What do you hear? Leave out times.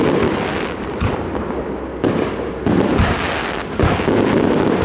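Aerial fireworks shells launching and bursting: a rapid series of sharp bangs with dense crackling between them.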